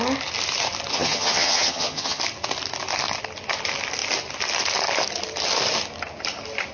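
Clear plastic packaging crinkling and crackling irregularly as an orange-shaped squishy toy is worked out of its bag by hand. The crinkling dies down near the end.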